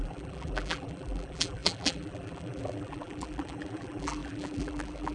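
Scattered clicks of computer keyboard keys, three sharper ones about one and a half seconds in and lighter ticks after, over a faint steady hum.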